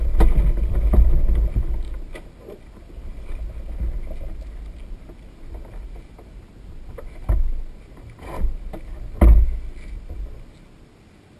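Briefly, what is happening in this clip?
Handling noise on the microphone of an action camera mounted on a parked motorcycle.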